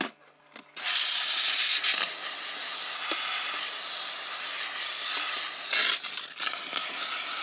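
Pur Steam handheld steamer hissing steadily as it blasts steam onto ice on a refrigerator's evaporator coils to defrost them. The hiss is cut for about a second near the start and swells briefly around five and a half seconds in.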